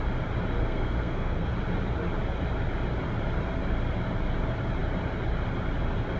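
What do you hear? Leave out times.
Steady low rumbling background noise.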